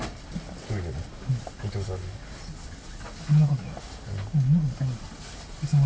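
Low-pitched, indistinct male voice talking in short broken phrases, the loudest about three and a half and five seconds in, over a steady low rumble.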